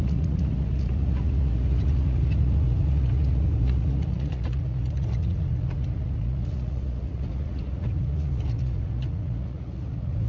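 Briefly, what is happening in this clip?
A 2008 Chevrolet Silverado 2500HD's 6.0-litre gas V8 heard from inside the cab while plowing snow.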